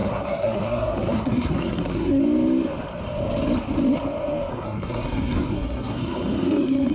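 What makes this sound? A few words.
dirt bike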